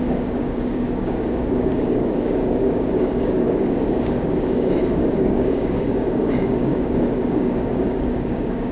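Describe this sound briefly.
JR Central KiHa 25 diesel railcar heard from inside the cabin: the underfloor diesel engine hums steadily over the rumble of the wheels on the rails.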